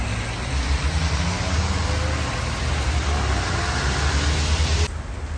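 Street traffic noise: a motor vehicle running close by, with a low engine rumble and road noise. About five seconds in the noise cuts off suddenly, leaving a lower rumble.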